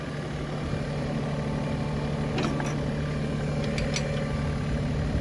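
Kioti CS2520 compact tractor's diesel engine running steadily at a constant speed, with a few light clicks about halfway through.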